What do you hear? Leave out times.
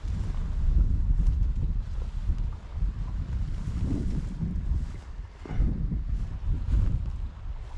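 Bracken fronds brushing and rustling against the body and a pole-mounted GoPro microphone while someone pushes through dense ferns, with irregular low handling rumbles and knocks on the mic.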